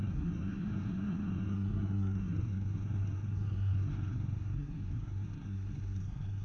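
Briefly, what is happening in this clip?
Castelgarden XT 190 HD ride-on lawn tractor running steadily while mowing, its engine a constant even drone.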